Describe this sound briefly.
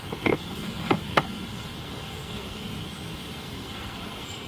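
Honeybees buzzing steadily around an opened top-bar hive.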